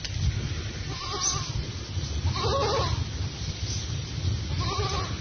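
A goat bleating four times, a second or two apart, each call short.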